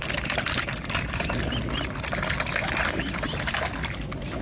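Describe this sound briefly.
Water splashing and sloshing close by as mute swans and cygnets feed, dipping their bills and heads into the shallows, an irregular run of small wet splashes.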